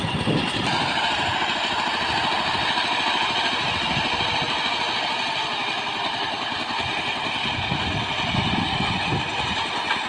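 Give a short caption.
Single-cylinder diesel engine of a two-wheel power tiller running steadily under load as it churns through a flooded rice paddy.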